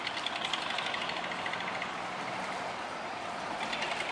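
A boat engine running, with a fast, even clatter that fades about two seconds in and returns near the end.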